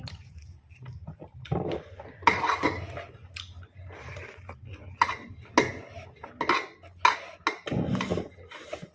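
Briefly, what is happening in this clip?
Close-up eating sounds from a person eating rice and meat curry by hand: chewing and mouth noises, with irregular clicks and taps against a ceramic plate.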